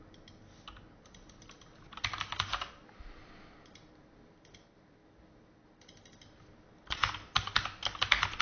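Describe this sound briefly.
Typing on a computer keyboard in bursts of quick keystrokes.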